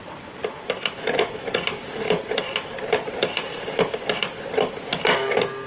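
Hand-cranked wooden automaton mechanism clicking and tapping irregularly, a few times a second, as the handle is turned and the hunter figure's gun is indexed round. A louder click about five seconds in is followed by a faint ringing.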